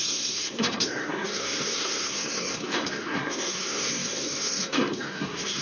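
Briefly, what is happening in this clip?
3015 fiber laser cutting machine cutting 3 mm mild steel sheet: a steady hiss of assist gas from the cutting head's nozzle.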